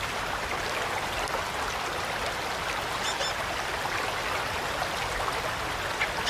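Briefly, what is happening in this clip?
Steady rushing outdoor background noise with a few short high-pitched animal calls.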